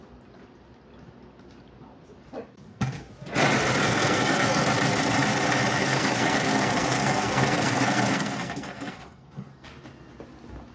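Bingsu shaved-ice machine running, its motor humming steadily as it shaves ice into a plastic cup. It starts about three seconds in and winds down about five seconds later.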